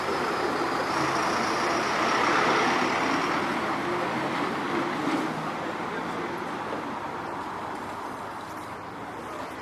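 Street traffic: a passing vehicle's noise swells to a peak about three seconds in, then slowly fades away.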